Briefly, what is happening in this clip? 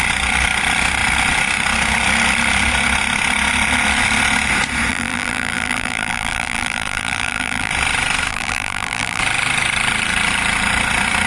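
Racing go-kart's engine running hard at speed, heard from a camera mounted on the kart.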